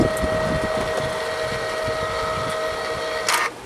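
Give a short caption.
Epson L3110 inkjet printer running a test print.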